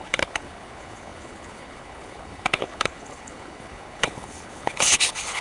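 Scattered sharp clicks and knocks over a steady hiss, coming a few at a time, with the loudest cluster near the end.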